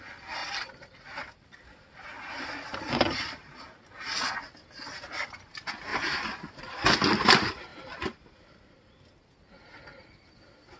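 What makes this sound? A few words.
backpack scraping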